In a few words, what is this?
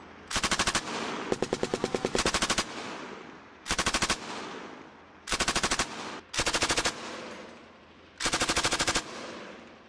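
machine gun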